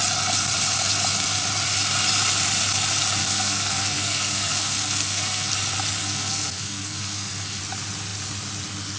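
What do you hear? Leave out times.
Ginger-garlic paste and cumin seeds frying in hot olive oil in a pan.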